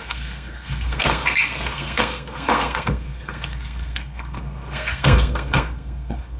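Scattered light clicks and knocks as hands handle the opened Amiga 500 Plus: the keyboard is shifted and the ribbon cable pressed down over the board. The loudest knocks come about five seconds in.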